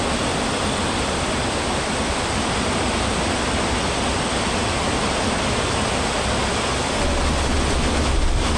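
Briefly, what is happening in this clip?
Steady rushing noise with no pitch.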